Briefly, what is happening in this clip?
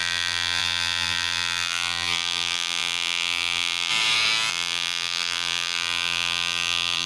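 Electric hair clipper buzzing steadily as it trims hair at the nape of the neck and around the ear. It starts suddenly, and the higher cutting noise shifts up and down as the blade moves through the hair.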